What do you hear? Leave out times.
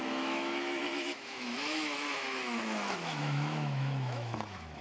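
Rally car engine running hard.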